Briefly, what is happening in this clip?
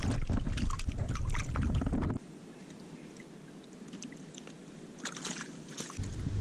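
Water sloshing and splashing as a rainbow trout is handled and released from a landing net held in the water.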